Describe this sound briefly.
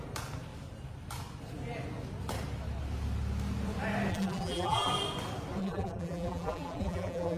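Repeated sharp cracks of a sepak takraw ball being kicked back and forth over the net during a rally.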